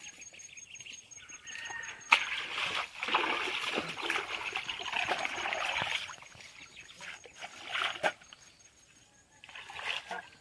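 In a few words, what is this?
ducks, splashing water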